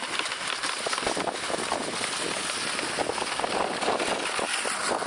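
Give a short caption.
Sled runners scraping and crackling over hard-packed, icy snow as the sled slides downhill, a continuous rough hiss with dense irregular crunches, with wind rushing over the microphone.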